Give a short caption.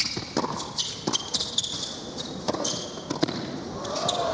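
Indoor hard-court tennis rally: racquets striking the ball back and forth, with shoes squeaking on the court.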